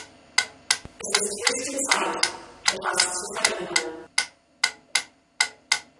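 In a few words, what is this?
metronome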